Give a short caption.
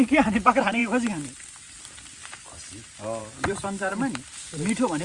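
Food sizzling and crackling over a wood and charcoal fire, a steady low frying hiss with small pops. Over it come several short bursts of a man's voice without words.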